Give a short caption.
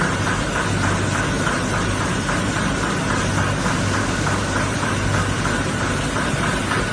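Folder-gluer carton pasting machine running steadily, with a constant low hum and a fast, even rhythmic clatter.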